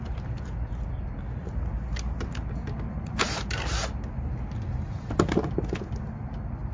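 Cordless drill/driver running in short bursts as it tightens a terminal screw, mixed with sharp clicks and taps of the tool and wires being handled; the longest burst comes about three seconds in.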